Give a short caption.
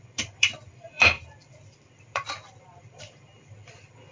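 Cleaver chopping lotus root on a thick round wooden chopping block: sharp chops in quick runs of two to five, with pauses between.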